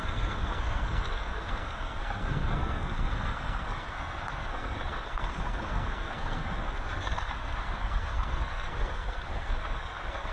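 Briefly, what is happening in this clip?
Steady rush of river water along the bank, with wind rumbling on the microphone.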